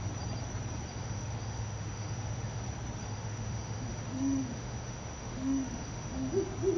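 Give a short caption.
Night chorus.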